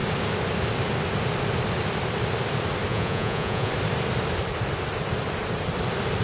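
Waterfall pouring in several wide strands over a rock ledge into its plunge pool: a steady, unbroken rush of falling water.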